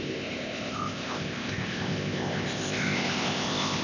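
Low, steady rumble of a motor vehicle's engine that grows louder about halfway through, as if a vehicle is approaching.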